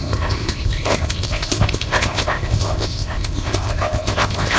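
A dog panting hard, in quick, irregular breaths, as it chases a squirrel around a tree.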